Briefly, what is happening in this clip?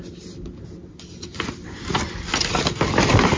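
A sheet of letter-size paper being folded and creased by hand along a grid of pleats: irregular crinkling and rustling as the sheet is bent, with short scrapes of fingers pressing the creases flat.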